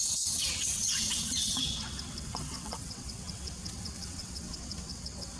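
High-pitched chirping calls, loudest in the first two seconds, then a steady pulsing insect trill of about four to five pulses a second.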